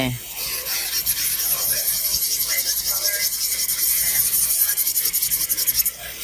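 Nail file rasping back and forth over an acrylic powder nail in quick, even strokes, smoothing and shaping it, with a short pause about five and a half seconds in.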